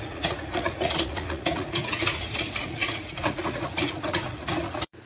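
Metal balloon whisk beating cocoa into cake batter in a bowl: rapid, irregular clicking of the wires against the bowl, cutting off suddenly about five seconds in.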